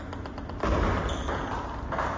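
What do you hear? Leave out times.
Table tennis ball sounds: a run of light, evenly spaced taps that fade away.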